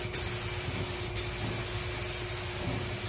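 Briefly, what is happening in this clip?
Gravity-feed air spray gun spraying paint with a steady hiss.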